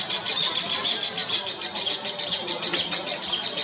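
A bird's rapid rattling call: a fast, even run of short high notes, about ten a second.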